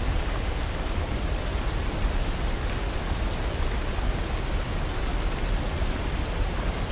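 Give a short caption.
Whitewater river rushing over boulders below a waterfall: a steady, unbroken noise of water, heaviest in the low end.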